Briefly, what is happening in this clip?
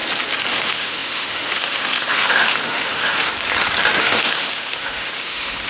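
Bicycle tyres rolling steadily over a gravel trail: a continuous gritty hiss that swells now and then.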